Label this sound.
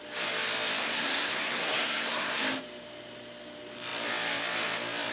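buffing wheel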